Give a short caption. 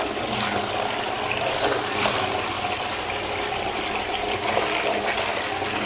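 Flush water running steadily into a wall-hung ceramic toilet bowl, a continuous trickling, with a few small splashes as a hand dips into the bowl.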